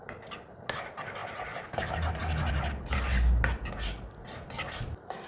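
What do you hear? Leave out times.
A spoon stirring sauce in a bowl, scraping and clicking against the bowl in irregular strokes.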